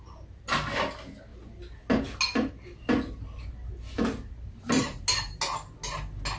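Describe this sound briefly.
Metal spoons clinking and scraping against ceramic bowls during a meal.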